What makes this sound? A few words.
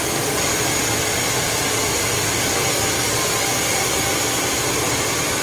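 hair dryer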